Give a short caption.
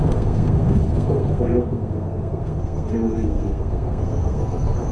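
Interior of a city bus on the move: engine running and road rumble heard from inside the cabin.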